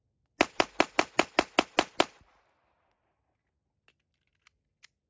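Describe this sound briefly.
Glock 44 .22 LR rimfire pistol firing in rapid strings.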